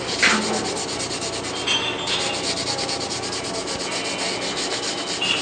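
Cloth rag rubbing Danish oil into the wooden body of a hand router plane. It starts with some handling and a light knock about half a second in, then quick, evenly repeated back-and-forth wiping strokes from about two and a half seconds in.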